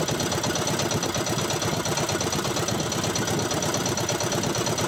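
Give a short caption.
Outrigger fishing boat's engine idling steadily.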